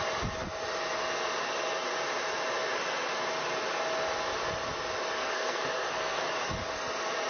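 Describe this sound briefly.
Handheld hair dryer blowing hair dry over a round brush: a steady rush of air with a steady whine, dipping briefly a couple of times.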